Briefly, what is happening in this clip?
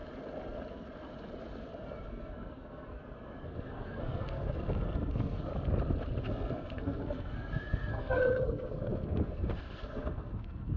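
Electric mountain bike ridden over a wet, muddy woodland trail.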